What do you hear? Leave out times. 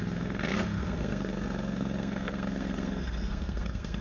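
Suzuki Volusia's 805 cc V-twin motorcycle engine idling on a cold start after sitting all winter.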